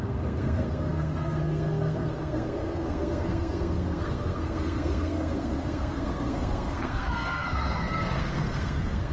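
Vekoma roller coaster train rolling slowly along its steel track, its wheels giving a steady low rumble. Wavering higher tones join about seven seconds in.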